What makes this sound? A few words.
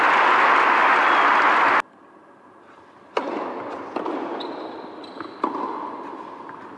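tennis match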